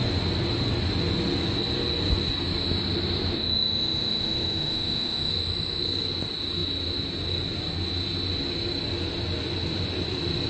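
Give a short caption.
LAN cable cabling line running.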